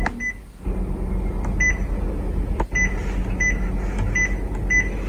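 Kyocera 4002i copier's touch panel giving short, identical key beeps, about seven of them, as menu buttons are pressed over the machine's low steady hum. About five seconds in, the copier's motors start and a louder mechanical running noise sets in.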